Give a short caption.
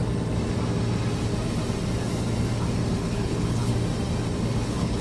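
Steady low hum with a faint even hiss: background room and microphone noise, with nothing else happening.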